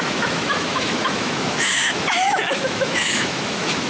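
Steady rush of flowing river water. About two to three seconds in, three short hissing bursts cut through it.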